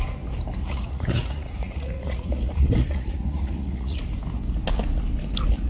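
Baby macaque biting and chewing a piece of soft fruit close to the microphone: faint wet smacks and clicks of mouthing and chewing, scattered through a near-quiet background.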